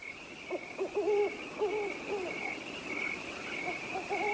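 Night ambience: crickets chirping about twice a second, with an owl hooting in short runs of notes starting just under a second in.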